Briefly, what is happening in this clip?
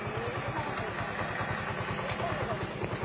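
An engine running steadily at an idle.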